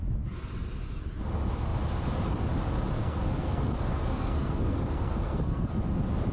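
Wind buffeting the microphone of a moving motorcycle, a steady loud rush with deep rumble and road and engine noise underneath.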